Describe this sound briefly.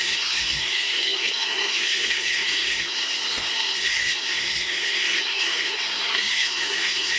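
Cordless angle grinder running steadily with a thin abrasive cut-off disc, cutting through a flat steel bar.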